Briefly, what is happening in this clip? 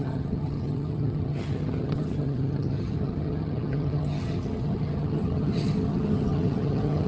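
Steady low mechanical hum of a supermarket's refrigerated display cabinets and ventilation, with a few brief soft rustles.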